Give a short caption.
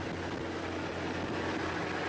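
Semi truck's diesel engine and road noise heard from inside the cab while it drives: a steady low drone with an even rush of tyre and wind noise over it.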